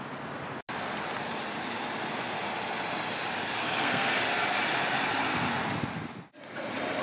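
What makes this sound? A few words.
traffic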